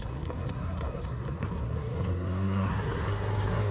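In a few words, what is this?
watch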